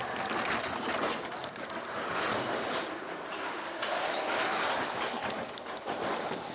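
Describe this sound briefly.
Matterhorn Bobsleds roller-coaster car running along its track: a steady rolling rumble with short knocks.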